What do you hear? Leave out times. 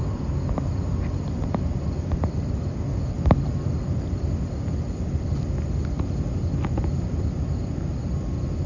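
Steady low background rumble with a faint high steady tone running through it, broken by a few soft clicks.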